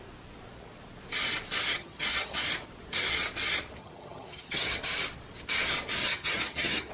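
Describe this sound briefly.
Aerosol spray paint can spraying in short bursts of hiss: about a dozen quick puffs in groups of two to four. A few light clicks before the spraying starts.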